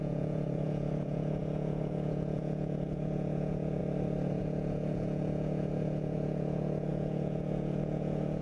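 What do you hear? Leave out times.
Kawasaki Ninja 650R motorcycle's parallel-twin engine running at a steady cruising speed, its pitch holding even throughout.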